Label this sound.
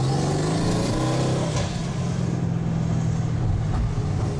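car engine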